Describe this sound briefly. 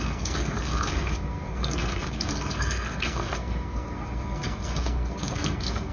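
Kitchen tap running steadily into a stainless-steel colander in the sink as roasted eggplants are rinsed and peeled by hand under the stream. A few short knocks and splashes come from the handling.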